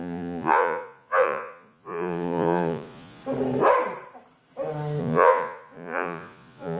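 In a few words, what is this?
dog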